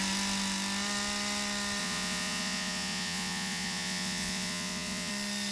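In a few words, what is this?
chainsaw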